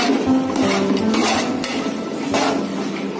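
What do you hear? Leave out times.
A spoon stirring tomatoes, onions and chilli powder as they fry in oil in a metal pot, scraping against the pot in repeated strokes.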